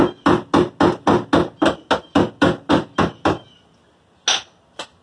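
Hammer tapping quickly on the car's sheet-metal body at the wheel arch, about four strikes a second, each with a short metallic ring. The run stops about three and a half seconds in, and two more strikes follow.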